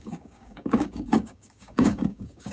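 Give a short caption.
Plastic engine-bay covers over a Mercedes-Benz W163's fuse and relay box being handled and pressed into place: plastic rubbing and scraping with irregular clicks and knocks.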